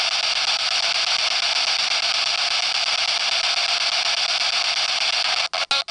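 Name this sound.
static noise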